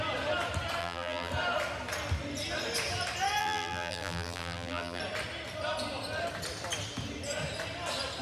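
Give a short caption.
Basketball play on a hardwood gym court: a ball bouncing as it is dribbled.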